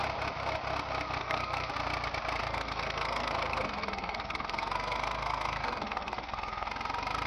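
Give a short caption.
John Deere 350B crawler dozer/backhoe engine running steadily while the machine is operated.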